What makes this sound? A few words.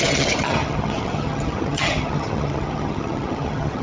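sewing machine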